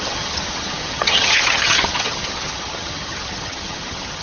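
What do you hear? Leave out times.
Steady rain falling, an even hiss of rain ambience.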